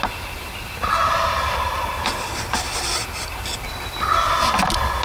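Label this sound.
turkey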